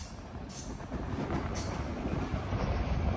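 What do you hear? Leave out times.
Passenger train running along the track, heard from an open window: a steady rumble of wheels on rails.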